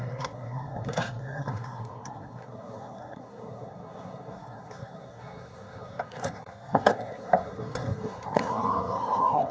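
Patrol car cabin with a low engine and road rumble, broken by sharp clicks and knocks as the deputy handles the controls and door and gets out of the car. In the last few seconds come two short held tones that bend in pitch, from a source that cannot be named.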